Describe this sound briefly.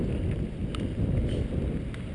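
Mountain bike riding fast down a dirt trail: wind buffeting the microphone over the rumble of tyres on packed dirt.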